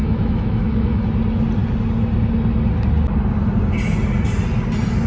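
Steady low road and engine rumble heard inside the cabin of a moving car. About three and a half seconds in, a higher sound with short breaks joins in.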